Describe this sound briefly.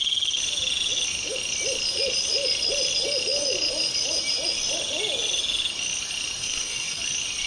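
A steady night chorus of crickets.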